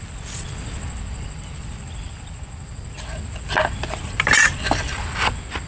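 A sharp click and then a metallic clatter with a short ring as a steel carpenter's square is picked up and handled against wooden planks, followed by a lighter knock of wood on wood.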